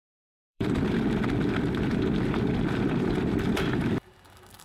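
Loud rumbling of wind buffeting the microphone. It starts suddenly about a second in and cuts off abruptly about three seconds later, leaving only faint clicks.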